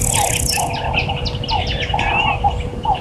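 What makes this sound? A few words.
birds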